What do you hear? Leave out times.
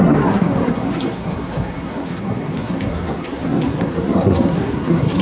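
Steady rain with rumbling thunder, fading in from silence.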